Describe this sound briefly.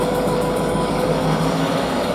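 British Rail Class 59 diesel locomotive's two-stroke EMD V16 engine working hard as it pulls away with a heavy loaded stone train.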